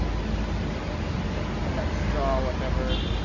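Steady low background rumble, with a brief voice heard a little past the middle and a short high tone just after it.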